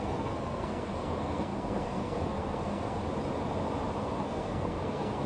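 Subway station escalator running, heard from on its moving steps: a steady, low mechanical drone that does not change.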